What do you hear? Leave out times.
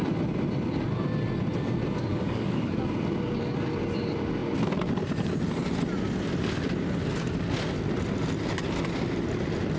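Cabin noise of a Boeing 737-900ER landing: the loud, steady roar of its CFM56-7B engines and the rushing air.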